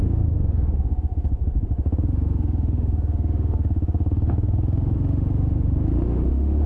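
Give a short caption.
Dirt bike's engine running hard as it is ridden at speed along a dirt track, its revs rising and falling.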